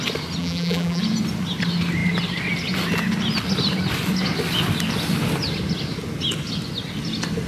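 Birds chirping and singing in many short high calls, over a steady low drone from a distant engine.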